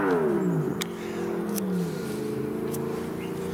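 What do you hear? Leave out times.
Motorcycle engine running steadily.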